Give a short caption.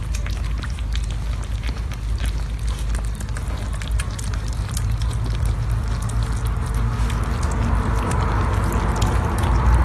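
A litter of five kittens eating together from one bowl: a continuous run of small, quick, wet clicks and smacks of chewing, over a low steady rumble.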